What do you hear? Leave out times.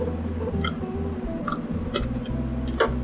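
Close-up chewing of fried chicken coated in peanut butter: irregular wet mouth clicks and small crunches.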